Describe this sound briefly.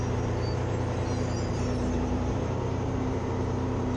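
Wirtgen asphalt milling machine's diesel engine running steadily, with a constant low hum and a steady tone.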